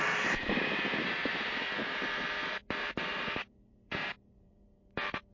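Rushing wind and engine noise of an ultralight in flight, heard through the pilot's headset microphone and intercom. The noise cuts off abruptly about three seconds in, as if a voice-activated squelch were closing, and comes back in three short bursts. Under it runs a faint steady engine hum.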